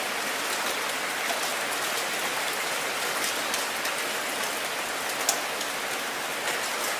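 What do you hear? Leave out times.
Heavy rain splashing down onto wet ground: a steady hiss with many scattered sharp ticks of individual drops hitting.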